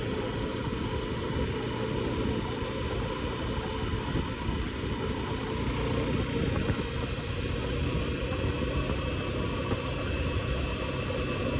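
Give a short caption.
A small vehicle's engine running steadily as it travels along a road, with a low rumble of wind and road noise.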